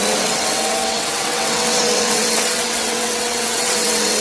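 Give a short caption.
Corded upright vacuum cleaner switched on and running steadily on carpet, with a high whine over its motor tone. A few sharp clicks sound through the run.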